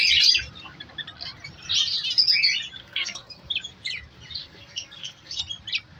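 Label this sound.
budgerigar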